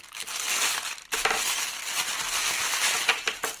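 Plastic courier mailer crinkling and crackling as it is slit with a hobby knife and pulled open, with a short lull a little over a second in.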